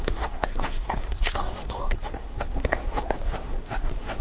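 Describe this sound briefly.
Close-miked biting and chewing of foam ice: dense, irregular crunching and crackling throughout.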